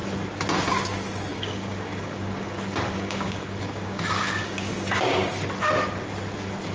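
Metal spoon stirring and scraping vermicelli being toasted in a small frying pan, with a few separate clinks against the pan. A steady low hum runs underneath.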